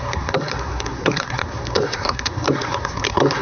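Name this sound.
axe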